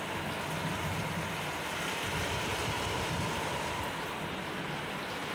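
Heavy rain pouring steadily onto trees and muddy ground, a constant hiss, with gusts of wind buffeting the microphone now and then.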